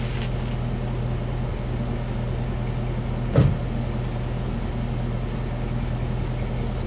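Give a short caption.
Car engine idling steadily.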